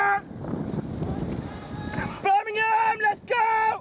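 A spectator shouting long, held cheers: one call ends about half a second in, and two more come near the end. In between there is a low rumbling noise.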